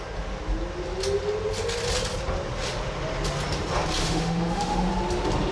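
Docklands Light Railway train's traction motors whining as it gathers speed, the pitch rising steadily, with short clicks and knocks from the wheels on the track.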